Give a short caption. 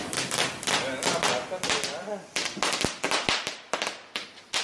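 Small ground fountain firework going off.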